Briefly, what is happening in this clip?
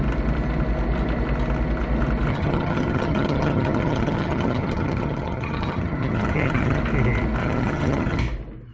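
A run of sharp clicks from handling parts.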